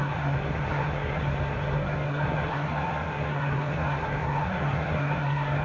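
Ski-slope snow-working machinery running at night: a steady low engine drone with a faint higher hum, holding level without change.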